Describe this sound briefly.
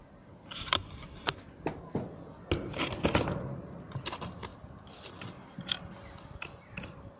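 Irregular light clicks, taps and scrapes of close handling.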